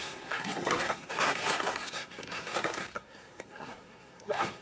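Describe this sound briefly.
Loose gravelly earth and stones crunching and scraping in irregular bursts as hands scoop them.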